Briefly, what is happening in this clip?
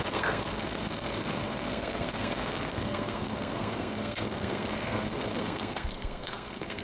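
Scallops and their juices sizzling in the shells on a wire grill over a portable gas stove's flame, with light crackles.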